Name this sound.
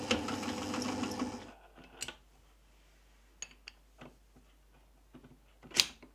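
drill press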